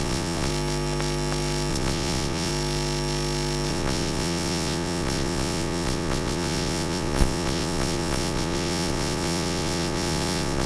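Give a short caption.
Steady electrical mains hum with a buzzy stack of overtones and no voices.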